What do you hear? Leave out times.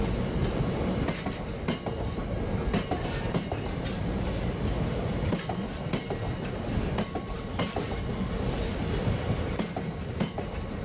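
Loaded or empty open box freight wagons rolling past, with a steady rumble and repeated clicks of the wheels over rail joints.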